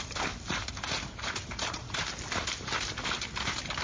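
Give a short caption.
Hoofbeats of a Connemara mare under a rider, a steady run of footfalls.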